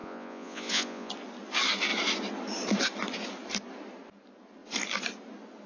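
Sub-12 ft-lb .177 Weihrauch HW100S PCP air rifle shot at a rat: a sharp knock about three seconds in and another a moment later, among faint scattered clicks and rustles.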